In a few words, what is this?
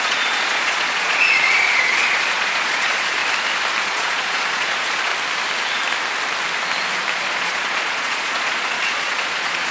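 audience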